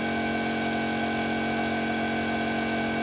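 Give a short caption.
Air compressor motor running steadily with a constant hum, supplying air to a paint spray gun.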